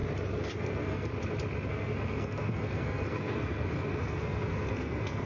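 An engine running steadily with an even low drone, with a few light ticks from handling the net and fish.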